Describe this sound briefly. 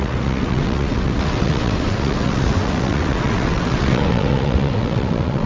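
Ocean surf breaking and washing up a sandy beach, a steady roar of waves with wind rumbling on the microphone.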